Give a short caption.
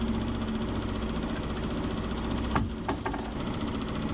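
Boat outboard motor running steadily at low trolling speed.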